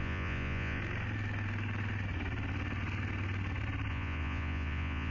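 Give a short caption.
ATV engine running steadily, heard loud and close from the machine's own seat, a constant low hum with no revving.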